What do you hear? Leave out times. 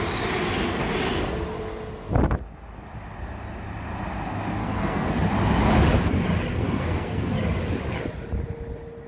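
A train passing through the station: the noise of wheels on the rails and rushing air builds up and fades away.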